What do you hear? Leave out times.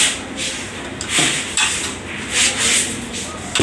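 Small screwdriver working the screws of a switched wall socket's faceplate to take the socket off: short, repeated metal scraping strokes.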